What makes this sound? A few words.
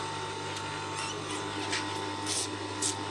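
fabric rustling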